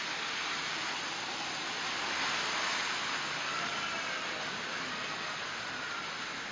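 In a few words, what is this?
hail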